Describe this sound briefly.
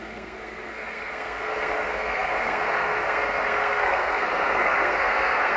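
Articulated lorry passing on a road.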